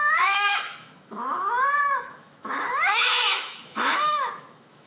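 Domestic cat yowling repeatedly while restrained. There are about four drawn-out calls that rise and fall in pitch; the third, a little past the middle, is the loudest and harshest, and the last is short.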